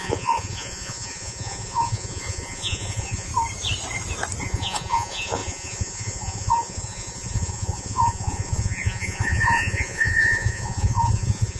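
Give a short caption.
Outdoor forest ambience.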